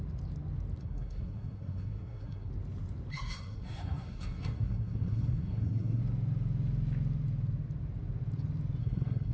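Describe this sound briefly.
Kittens eating wet food from a plastic tub close by.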